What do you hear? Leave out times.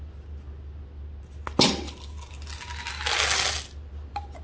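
M&M's candies poured from a small cup into a glass dish of slime.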